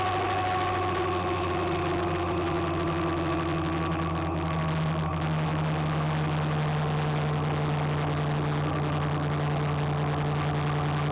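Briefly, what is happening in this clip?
Motor scooter engine running under way over a constant rushing noise.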